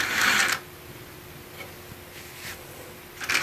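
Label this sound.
toy tank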